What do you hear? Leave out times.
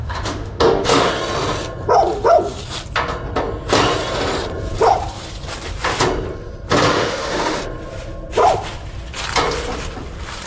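A dog barking repeatedly in short, irregular bursts.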